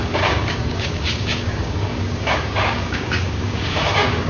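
A man sniffing a paper fragrance sample held to his nose: several short, soft sniffs with faint rustling of the paper.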